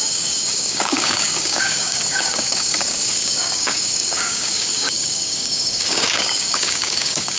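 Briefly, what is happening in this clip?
Crickets chirring steadily, with scattered footsteps, clicks and a few short rustles from someone moving about nearby.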